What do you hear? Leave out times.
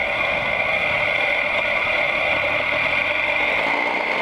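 BMW GS motorcycle engine running while being ridden, heard from a camera mounted on the bike, its pitch rising and falling several times as the rider changes speed over steady road noise.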